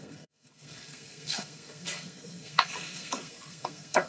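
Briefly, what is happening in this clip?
Stainless-steel mesh sieve being shaken and tapped over a glass bowl to sift tapioca flour, with a soft rustle of powder through the mesh.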